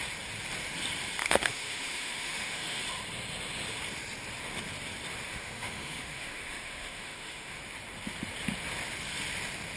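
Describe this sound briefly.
Hobie Cat catamaran sailing fast through choppy water: a steady rush of water and wind past the hulls and spray, with a few sharp knocks.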